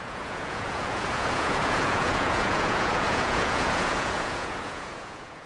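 Ocean surf: a rushing wash of waves that swells to a peak about halfway through, then fades away.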